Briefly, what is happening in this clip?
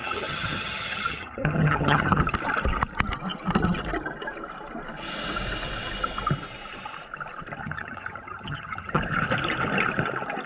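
Scuba diver breathing underwater through an open-circuit regulator.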